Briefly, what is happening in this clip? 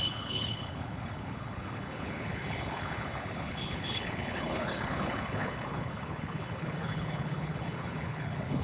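Motorcycle and scooter engines running in light street traffic, heard from a moving vehicle.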